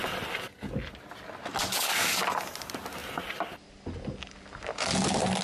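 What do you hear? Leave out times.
A car tyre rolling over and crushing a series of objects on asphalt.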